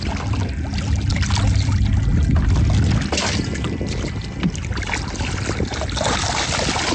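Wind rumbling on the microphone over water lapping around a small boat. In the last couple of seconds there is louder splashing as a mako shark breaks the surface.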